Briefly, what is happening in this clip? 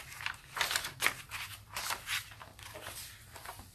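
Paper pages of a handmade journal being turned and handled.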